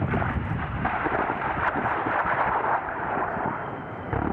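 A long, rolling rumble of ordnance from an A-10 attack run on the demonstration targets, strongest for a second or two in the middle.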